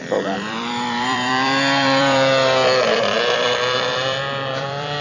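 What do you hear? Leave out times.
Radio-controlled model float plane's engine running at high throttle on a low pass.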